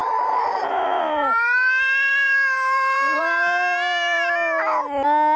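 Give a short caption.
Tabby cat meowing: short calls.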